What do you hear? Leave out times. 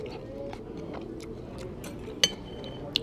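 Metal fork clinking against a ceramic bowl and plate.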